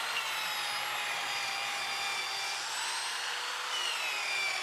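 Handheld power sanding tool (a 'restorer' drum sander) running steadily against the live edge of a wood slab, working around a knot. Its motor whine wavers and dips in pitch near the end.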